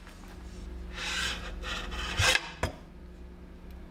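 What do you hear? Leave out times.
Rubbing and rustling of parts being handled, with several sharp clicks and knocks, as the aluminium gantry of a 3020 desktop CNC router is lifted and set on its base. A steady low hum runs underneath.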